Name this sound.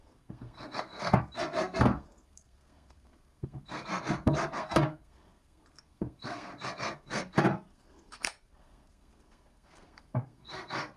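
cordless drill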